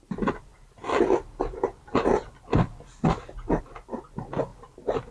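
Irregular crisp crunching of a wafer chocolate bar, about two to three crackles a second, with one sharper knock a little under two and a half seconds in.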